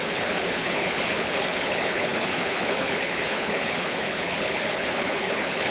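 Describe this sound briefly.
Steady rain falling and splashing on a wet concrete yard and the leaves of potted plants.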